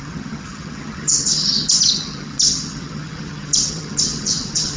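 A songbird calling in two quick runs of high, sharply falling notes, about five in each run, over a steady low hum.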